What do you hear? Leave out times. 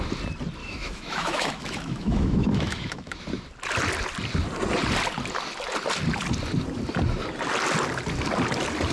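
Steps sloshing through shallow water over stones while a kayak is walked along, its hull bumping and scraping on the rocky bottom, in an irregular run of splashes and knocks.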